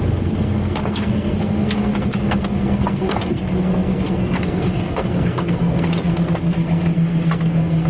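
Airbus A320 cabin noise after landing: a steady drone that slowly falls in pitch, with many scattered sharp clicks and knocks.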